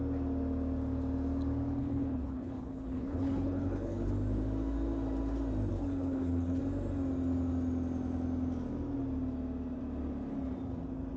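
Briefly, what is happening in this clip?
Alexander Dennis Enviro200 Dart single-decker bus heard from inside the saloon while driving: the diesel engine note steps up and down in pitch as it shifts gear, over a low road rumble.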